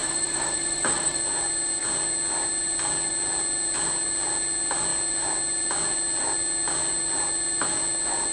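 Slotting head on a Bridgeport milling machine running, its cutter stroking up and down about once a second to cut a keyway in a steel motor coupler. A steady motor whine runs under a sound that repeats with each stroke.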